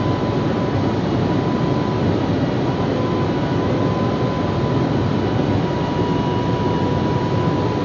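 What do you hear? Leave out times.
Steady jet aircraft noise heard from inside a tanker during in-flight refueling: a dense rush of engine and airflow with a steady high engine whine.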